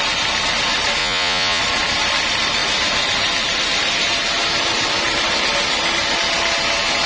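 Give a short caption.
Band sawmill running with its blade ripping lengthwise through a teak log: a steady, unbroken machine noise.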